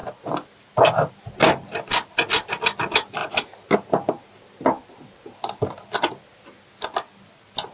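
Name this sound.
mortise lock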